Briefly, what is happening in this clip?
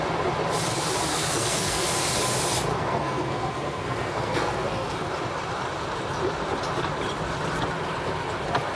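Cab noise of the narrow gauge steam locomotive "Milies" under way: a steady clatter of running gear and wheels on rail.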